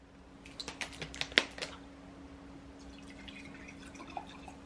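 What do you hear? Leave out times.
Tableware handling: clinks and knocks of a glass bowl and utensils.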